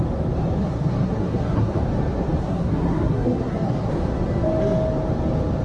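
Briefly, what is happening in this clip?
Steady low rumble and hum of a Hanshin 5500 series electric train's on-board equipment while the train stands still, with a short faint steady tone now and then.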